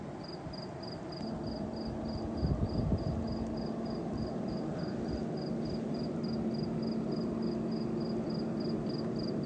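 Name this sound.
cricket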